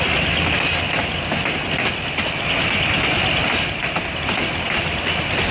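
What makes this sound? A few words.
freight train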